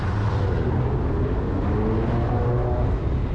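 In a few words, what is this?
car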